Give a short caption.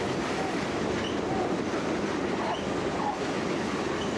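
Freight train's covered hopper cars rolling steadily past: a continuous rumble of steel wheels on rail with clickety-clack over the rail joints. Brief high squeaks are scattered throughout.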